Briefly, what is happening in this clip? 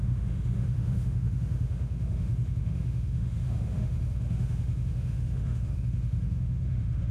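ATV engine running steadily under load as the quad is driven through deep creek water.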